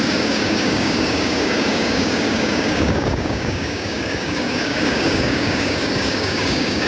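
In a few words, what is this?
freight train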